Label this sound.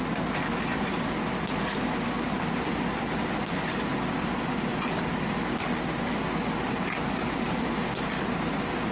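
playing cards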